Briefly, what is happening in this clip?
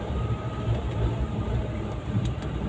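Mitsubishi dump truck's diesel engine running steadily, heard from inside the cab as it crawls over a muddy, potholed track. A few sharp clicks and knocks come from the cab, a handful of times.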